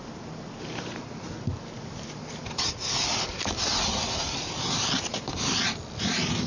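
A mixing stick scraping along a plywood seam as it spreads and smooths a thick epoxy fillet. The scraping comes as several strokes, starting about two and a half seconds in.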